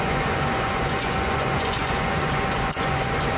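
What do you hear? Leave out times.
Milk simmering in a stainless saucepan over a gas burner: a steady hiss with a faint constant hum, and scattered small ticks and pops as metal tweezers stir in a sprig of thyme.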